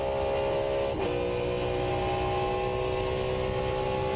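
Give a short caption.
V8 road-racing car's engine heard from inside the cockpit, running hard at speed.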